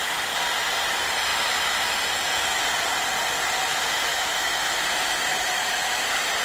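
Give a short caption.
Work Zone butane gas soldering iron burning, its gas jet giving a steady, even hiss.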